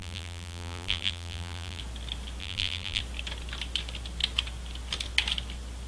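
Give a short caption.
Computer keyboard being typed on: faint, irregular keystrokes in short runs. A steady low hum runs underneath.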